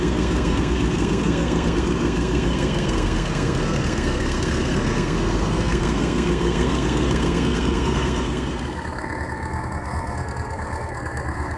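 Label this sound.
car engine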